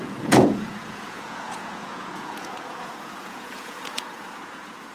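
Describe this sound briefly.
Scattered knocks and clunks from the empty cargo area of a small van.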